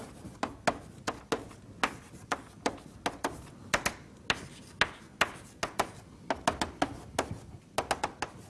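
Chalk writing on a blackboard: a quick run of sharp chalk taps and short strokes, several a second, with a longer scrape near the end as a tall bracket is drawn.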